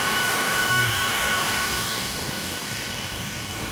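Small 40 mm electric cooling fans on a Traxxas XO-1 RC car's motor and ESC running, a steady whirring hiss with a high whine in it. It gets somewhat quieter about halfway through, with a light click near the end.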